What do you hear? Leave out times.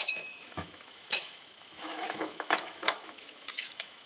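Hand tools clinking, tapping and scraping in irregular knocks while a paper carburetor gasket is trimmed to shape.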